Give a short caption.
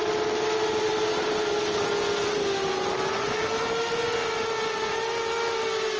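Brushless motors and propellers of an FPV racing quadcopter, heard close up from a camera mounted on its frame: a steady buzzing whine whose pitch wavers slightly up and down as the throttle changes.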